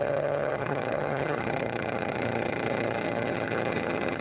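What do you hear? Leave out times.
Motorcycle engine running at road speed, heard from on the bike with wind rushing over the microphone.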